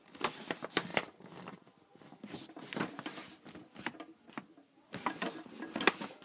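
Paper pages of a hand-drawn comic book rustling and crinkling as they are handled, in irregular short crackles.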